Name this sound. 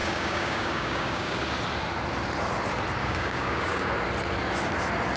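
traffic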